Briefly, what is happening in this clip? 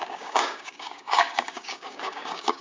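Cardboard packaging being handled.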